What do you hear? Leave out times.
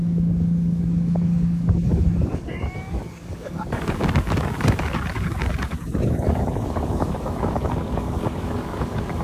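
Boat engine running under way, with water rushing past the hull and wind on the microphone.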